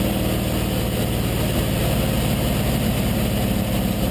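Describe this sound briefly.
A 1981 Chevrolet Malibu drag car's engine heard from inside the cabin.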